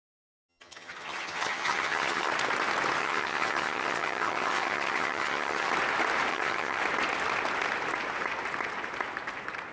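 Applause, many hands clapping, starting suddenly about half a second in, building quickly, then stopping abruptly just before the end.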